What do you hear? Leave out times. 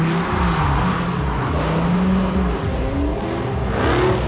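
Dodge muscle-car engines revving hard, their pitch climbing and dropping several times, over a hiss of tyres throwing up water on a wet surface.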